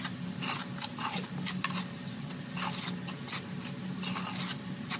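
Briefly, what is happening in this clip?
Steel trowel scraping and tapping on wet cement, a run of short scrapes and clicks as the mortar is smoothed.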